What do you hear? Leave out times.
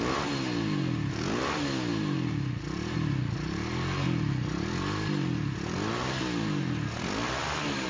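Honda Megapro's single-cylinder four-stroke engine being revved again and again.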